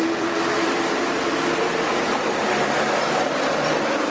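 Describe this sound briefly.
Construction machinery running steadily: a dense mechanical rumble with a faint, wavering engine tone.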